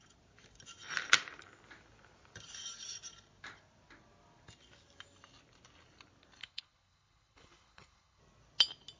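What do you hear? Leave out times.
Metal fan motor parts being handled and fitted together: scattered small clicks and clinks.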